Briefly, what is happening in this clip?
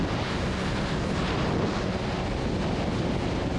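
Wind rushing over the microphone of a motorcycle at road speed, with the engine's steady drone underneath.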